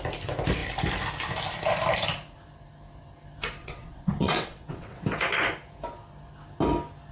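Wet muffin batter pouring from a stainless steel bowl into another, then a spatula scraping and knocking against the tilted steel bowl several times, the loudest knock near the end.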